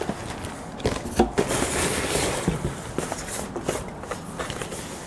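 Handling noise from an opened shipping carton: small cardboard boxes knocking and sliding against plastic-bagged cables and foam packing peanuts, with rustling and light irregular taps, busiest around the middle.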